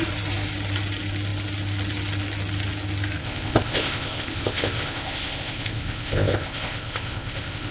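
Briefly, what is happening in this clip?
Rice vermicelli, meat and vegetables sizzling in a steel wok while being stir-fried, with chopsticks and a metal spatula clicking and scraping against the pan now and then. A steady low hum runs underneath.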